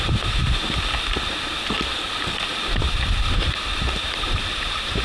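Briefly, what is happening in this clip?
Footsteps crunching along a dirt forest trail, heard as irregular soft knocks, over the low rumble of a handheld camera being carried while walking.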